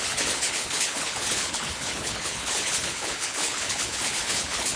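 Heavy hail falling: hailstones pelting down in a dense, rapid, irregular clatter of impacts.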